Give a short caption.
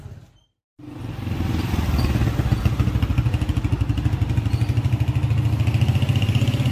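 A small motorcycle engine running close by, a steady low putter with a fast pulse.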